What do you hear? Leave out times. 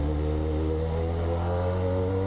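Yamaha XJ6's inline-four engine running under way, its note rising and falling with the throttle.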